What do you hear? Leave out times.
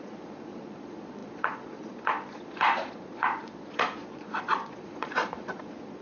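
A serrated metal server cutting through baked pastitsio in a cast iron skillet: scattered sharp clicks and scrapes as the blade knocks against the pan.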